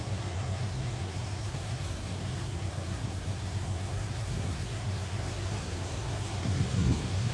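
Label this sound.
ship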